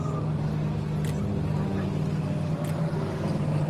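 Steady low hum of a motor vehicle engine running close by in street traffic, with a few short, light clicks.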